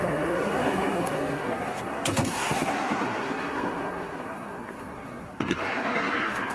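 An M2 Browning .50 caliber heavy machine gun firing short bursts of two or three rounds, about two and a half seconds in and again about five and a half seconds in, with another shot near the end. A long rolling echo fills the gaps between the bursts.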